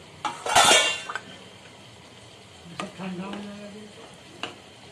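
Plastic spatula scraping and stirring thick chilli chicken gravy in a pan: one loud scrape about a second in, then a couple of light knocks against the pan.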